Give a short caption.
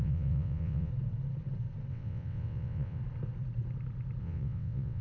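Side-by-side UTV engine running at low speed as the machine rolls across gravel, with stones crunching and ticking under the tyres.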